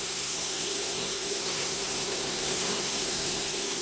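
Air-fed paint spray gun spraying paint onto a car body: a steady hiss of atomising air, with a steady tone underneath.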